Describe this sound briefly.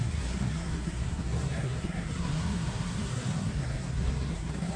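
Busy covered-market ambience: a steady low rumble with indistinct voices of vendors and shoppers in the background.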